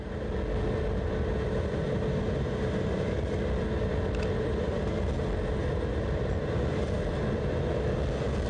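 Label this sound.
aircraft engine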